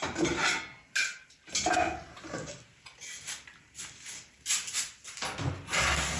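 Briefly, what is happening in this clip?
Metal cookware being handled on an electric stove: a stainless steel pot, its lid and a frying pan lifted and set down, giving several irregular clatters and scrapes.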